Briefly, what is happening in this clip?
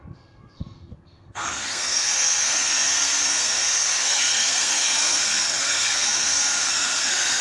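Promaker PRO-SC1500 1500 W circular saw with a 24-tooth blade starting up and cutting through a 4 cm pine board, its high motor whine sagging a little under load.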